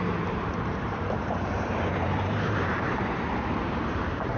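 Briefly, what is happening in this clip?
Road traffic.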